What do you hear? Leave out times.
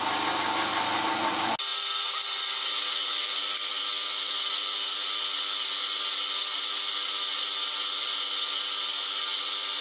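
Milling machine running.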